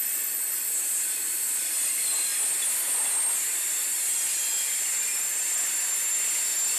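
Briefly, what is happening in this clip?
Loaded coal hopper cars rolling past, their steel wheels screeching against the rails in several piercing high tones over a steady rolling noise. The screech is loud enough to hurt the ears.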